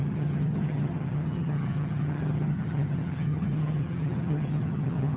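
Dense, echoing din of a packed protest crowd and drummers in a stone rotunda: a steady, loud roar with faint drum strikes heard through it.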